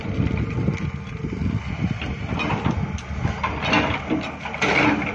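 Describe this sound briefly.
SANY long-reach crawler excavator's diesel engine running steadily.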